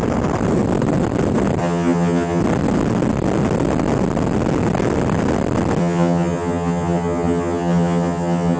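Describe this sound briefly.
Motorcycle riding at highway speed.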